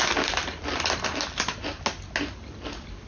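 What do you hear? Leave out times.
A small plastic snack packet crinkling as it is handled and turned over in the hands.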